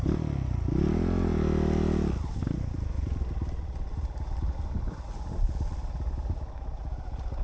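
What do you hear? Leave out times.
Dirt bike engine revving up and down repeatedly as it climbs and rides a grassy trail under load.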